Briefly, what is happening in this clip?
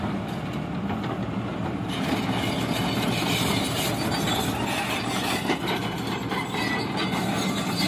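Heavy earthmoving machinery running steadily, its diesel engine working with a clattering, metallic rattle and occasional short squeaks.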